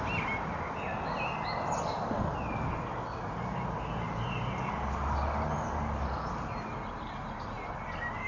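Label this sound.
bird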